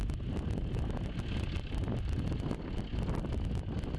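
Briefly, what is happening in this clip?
1956 International B-250 tractor's four-cylinder diesel engine running as it drives with the plough lifted, heavily buffeted by wind on the microphone.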